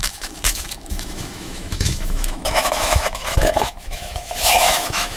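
Heavy cardboard packaging being handled: a few light taps at first, then cardboard rubbing and scraping, loudest about three-quarters through, with a knock near the end.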